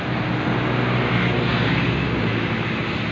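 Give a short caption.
Steady motor-vehicle noise: a low, even engine hum under a rush of road and wind noise.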